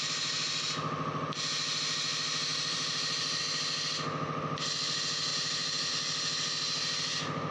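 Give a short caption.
Battery-pack laser welding machine at work.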